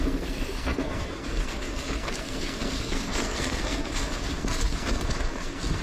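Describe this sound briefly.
Mountain bike being ridden down a rough trail covered in fallen leaves: a continuous crunching, crackling rush of tyres through the leaves, with many sharp clicks and knocks as the bike rattles over the rough ground.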